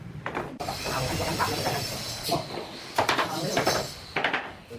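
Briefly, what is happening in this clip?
Bamboo floorboards rubbing and scraping as they are handled and fitted, broken by sharp wooden knocks.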